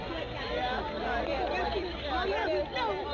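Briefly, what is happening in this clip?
A crowd of spectators chattering: many overlapping voices, none standing out.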